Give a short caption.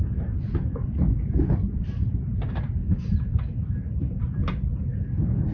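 Dry tea biscuits clicking and tapping as they are set down one by one on a metal baking tray, over a steady low rumble.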